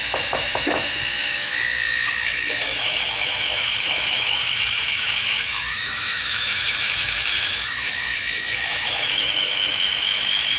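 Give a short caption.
Electric toothbrush buzzing while brushing teeth, its pitch shifting now and then, with scattered short knocks.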